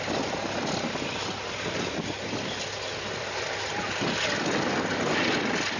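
Boeing B-29A Superfortress's four Wright R-3350 radial engines running as the bomber taxis at a distance, a low uneven rumble with wind buffeting the microphone.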